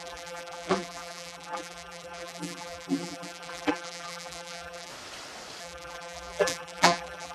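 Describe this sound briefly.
A printed circuit board and a soldering iron being handled on a wooden table: several short knocks and taps.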